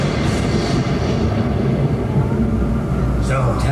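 Outdoor show soundtrack over loudspeakers: a loud, steady low rumble, with a brief voice near the end.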